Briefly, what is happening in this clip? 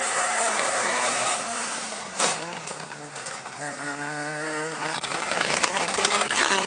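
Senior mini stock car's engine heard from inside the car while racing.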